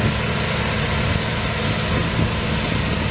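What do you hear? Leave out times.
Small garden tractor engine running steadily at an even pitch.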